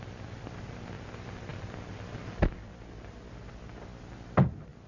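Three sharp bangs over the old soundtrack's steady hiss and hum: one a little under two and a half seconds in, then two more close together near the end.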